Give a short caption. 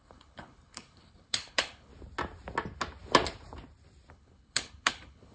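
Ratcheting torque wrench clicking on the ARP connecting-rod bolts of a 440 Mopar V8: sharp clicks in short irregular runs as the bolts are drawn down on the 26 ft-lb pass.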